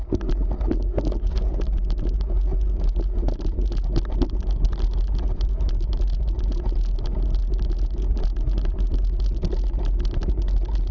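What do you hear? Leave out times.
Mountain bike descending a rocky singletrack, heard from a body-mounted action camera: a constant loud rumble of wind and tyre noise on the mic, with continual rattling and clicking as the bike runs over stones and gravel.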